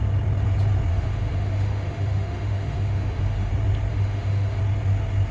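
Steady low electrical hum of a countertop electric hob heating a pan of fish in sauce, with a few faint light clicks of a utensil against the pan.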